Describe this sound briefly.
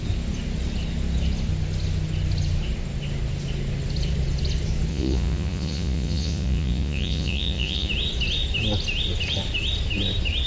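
Outdoor rural ambience: a steady high-pitched insect drone.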